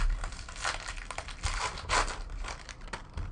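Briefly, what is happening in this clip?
Foil wrapper of a baseball card pack being torn open and crumpled.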